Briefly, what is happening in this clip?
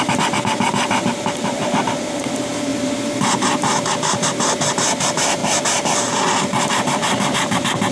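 Graphite pencil scratching on paper in runs of quick, closely spaced strokes, about five runs with short pauses between them.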